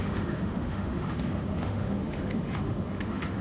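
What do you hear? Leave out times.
Water sloshing and splashing around someone wading in a shallow lake.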